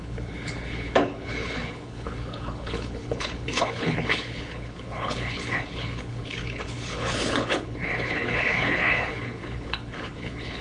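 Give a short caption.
Close-miked eating at a table: food being handled and chewed, with scattered clinks and scrapes of tableware, over a steady low hum.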